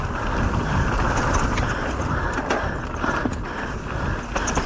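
Downhill mountain bike running fast over a dirt trail: a loud, steady rush of wind on the microphone and tyre rumble, with frequent sharp rattling clicks from the bike.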